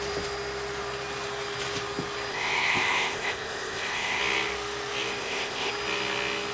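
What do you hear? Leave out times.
Supor handheld anti-mite vacuum running with a steady motor hum and hiss.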